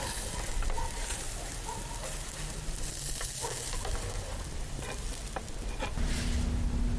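Minced-meat kebabs sizzling on flat metal skewers over a charcoal grill, with scattered clicks as the skewers are turned by hand. A low steady hum comes in about six seconds in.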